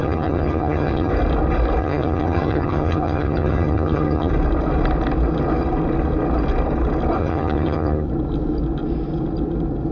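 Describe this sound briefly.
Bicycle riding noise picked up by a GoPro: steady wind rumble on the microphone with the bike's running noise.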